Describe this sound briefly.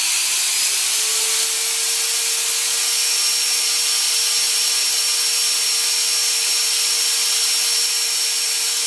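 Makita grinder mounted on a lathe as a tool-post grinder, running with a steady whine while its stone grinds a steel file shank turning in the lathe chuck, over a constant grinding hiss.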